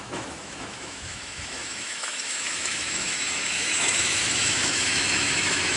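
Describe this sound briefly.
ED9M electric multiple unit sounding a short horn blast.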